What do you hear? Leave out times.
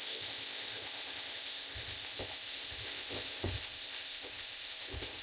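Chopped vegetables sizzling in butter on a hot electric griddle preheated to 400 degrees, with a steady frying hiss. A plastic spatula stirs them, making a few faint scrapes and ticks.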